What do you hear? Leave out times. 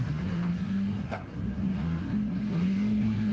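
Lifted Jeep Wrangler TJ's engine revving hard in repeated bursts, the pitch climbing and falling each time, under load as it tries to climb a muddy hill.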